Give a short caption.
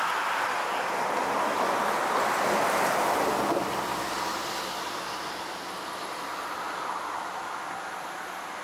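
Road traffic at night: cars passing one after another, each a swelling and fading rush of engine and tyre noise.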